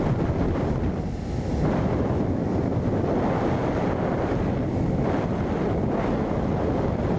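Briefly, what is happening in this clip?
Wind buffeting the camera microphone and water rushing and spraying off the hull of a bass boat running at speed; a steady, loud rush.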